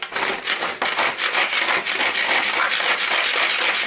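Manual pull-cord mini chopper worked in quick repeated pulls, its blades spinning through onion and tomato with a fast, even rasping rhythm that starts about half a second in.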